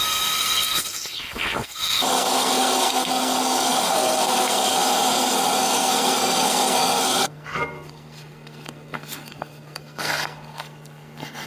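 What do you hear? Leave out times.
A run of workshop sounds: first a series of sharp rasping strokes.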